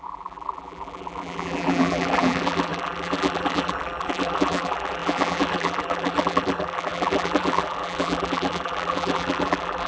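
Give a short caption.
Express train passing at speed behind a WAP-5 electric locomotive.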